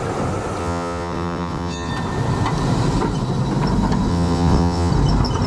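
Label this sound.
tram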